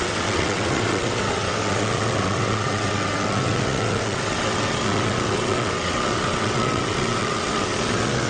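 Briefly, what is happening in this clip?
GMK RECO130 dry all-in-one waste-wire chopping machine running steadily as wire is fed in: a continuous mechanical drone of motors and blower with several steady tones.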